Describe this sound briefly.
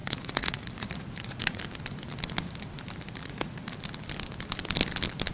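Wood fire burning: a low, steady rush of flame under frequent sharp crackles from the burning logs, with a few louder pops.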